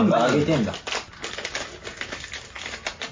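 Plastic snack packet crinkling and rustling in the hands as it is handled and opened, a dense run of small crackles through the second half.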